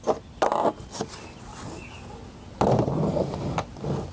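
Loose saw chain clinking and the plastic body of a Ryobi electric chainsaw knocking on the table as it is handled. The chainsaw is not running. The result is a series of sharp clicks and clatters, busiest a little under three seconds in.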